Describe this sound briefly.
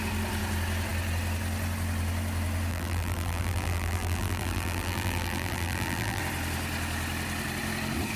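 Triumph Daytona 600 inline-four engine idling steadily through an aftermarket carbon-fibre silencer.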